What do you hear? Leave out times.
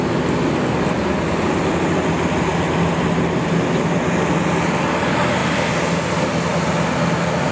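Steady drone of machinery on the airport apron beside a parked airliner.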